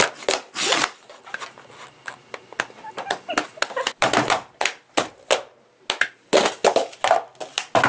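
Hand claps, disposable cups rapped and set down on a wooden table, and palms slapping the tabletop in the quick rhythm of a cup-and-clap game: sharp taps several a second, with a brief pause about two-thirds through.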